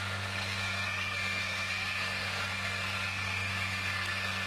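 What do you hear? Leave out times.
Case tractor engine running steadily at working revs while driving a Taarup trailed forage harvester that picks up and chops grass and blows it into a silage trailer.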